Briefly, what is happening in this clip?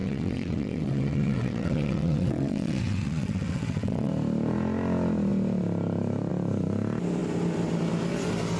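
Motorcycles and scooters passing through a bend one after another, their engines changing pitch as they slow for the curve and accelerate out of it.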